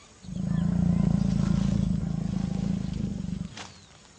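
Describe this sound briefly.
Jaguar growling.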